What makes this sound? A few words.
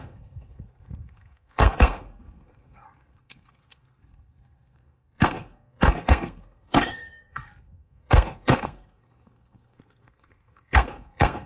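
handgun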